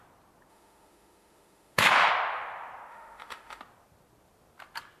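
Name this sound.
gunshot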